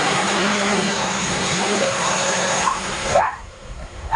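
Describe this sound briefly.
DJI Mavic Pro quadcopter's motors spinning up and its propellers whirring steadily.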